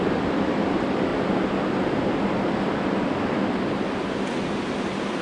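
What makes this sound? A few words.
noise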